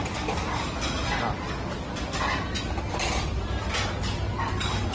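Busy restaurant din: dishes and cutlery clinking again and again over background chatter and a steady low hum.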